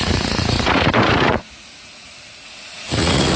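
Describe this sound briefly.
Handheld angle grinder with a cut-off disc cutting through the side rail of a perforated metal cable tray in short passes.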